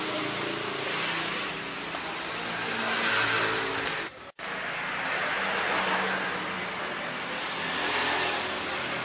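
Car engine running steadily under a rushing hiss of water flowing into the radiator filler neck during a radiator flush. The sound cuts out briefly about halfway through.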